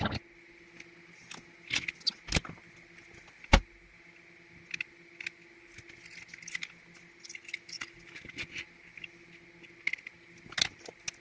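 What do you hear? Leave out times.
Irregular small clicks, taps and light metallic rattles from hands handling a potentiometer and its circuit board, with a faint steady hum underneath.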